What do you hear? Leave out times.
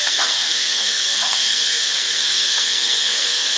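Steady, shrill chorus of insects buzzing, with scattered faint clicks.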